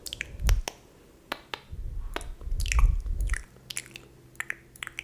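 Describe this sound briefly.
Close-miked ASMR mouth sounds.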